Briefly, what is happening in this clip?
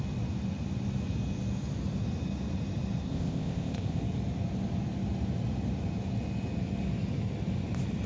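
Steady low rumble of jet aircraft running on an airport apron.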